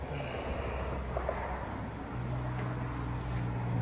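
A steady low mechanical hum, with a second deeper steady tone coming in about halfway through.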